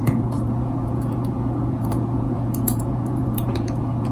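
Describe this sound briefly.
Scattered small clicks of a metal needle driver and tissue forceps being handled while stitching a suture through a silicone practice pad.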